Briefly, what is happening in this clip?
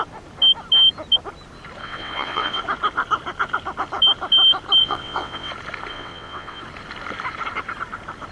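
Northern fulmars cackling in long, rapid chattering runs as they squabble over cod scraps next to the kayak. A few runs of short high beeps cut in, two to four at a time.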